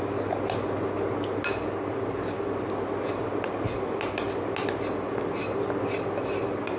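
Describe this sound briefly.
A steel spoon stirring thick rice-flour batter in a stainless steel pot.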